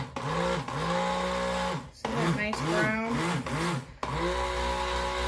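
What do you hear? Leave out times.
Stick blender pulsed in short bursts in a tub of soap batter.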